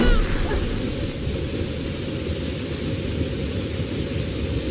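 A single gunshot right at the start, its low boom dying away within about half a second, followed by a steady hiss of rain.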